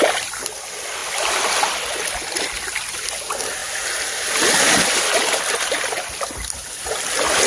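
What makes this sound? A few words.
waves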